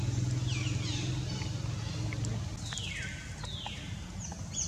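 A motor vehicle's engine running steadily, fading out about halfway through. Over it come high calls that fall in pitch, about half a second in and again about two and a half seconds in, with a few short high notes near the end.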